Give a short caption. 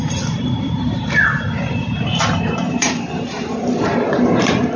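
Metal spatula clinking a few times against a metal karahi of simmering vegetable curry.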